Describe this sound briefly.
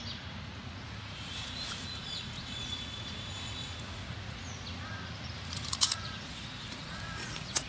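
Outdoor field ambience: a steady low rushing noise with small birds chirping now and then.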